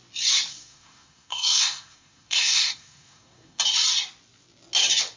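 Metal spatula scraping and scooping through fried rice against the side of a black metal wok, five scrapes about a second apart as the rice is stirred.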